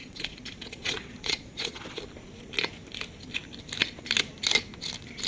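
A knife scraping scales off a large fish in quick, short rasping strokes, about three a second.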